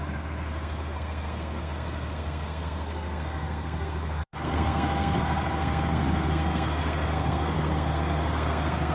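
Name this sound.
combine harvester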